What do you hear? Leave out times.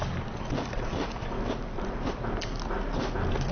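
Crisp crackers being bitten and chewed close to the microphone: a string of sharp, irregular crunches.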